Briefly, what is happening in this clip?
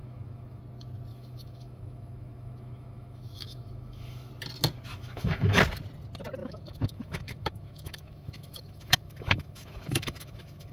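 Scattered clicks, taps and light clatter of disassembled smartphone parts being picked up and set down on a silicone repair mat, over a steady low hum.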